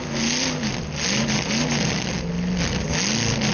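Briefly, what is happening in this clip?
V8 demolition derby car's engine, heard from cameras mounted on the car, revving up and falling back again and again as it drives, with frequent knocks and rattles.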